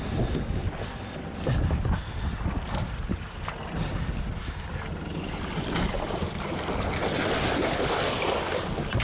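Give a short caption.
Wind buffeting the microphone over water lapping at a small fishing boat's hull.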